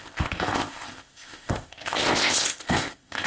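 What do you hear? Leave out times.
Fluffy pink slime being squeezed and kneaded by hand.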